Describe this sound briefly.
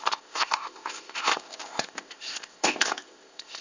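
Hard plastic pieces of a Twist Ball spherical puzzle clicking and clattering as they are pried apart and handled. Irregular small clicks throughout.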